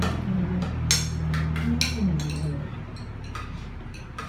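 Dishes and cutlery clinking and clattering: a string of about seven sharp clinks, the loudest about a second in and another about two seconds in.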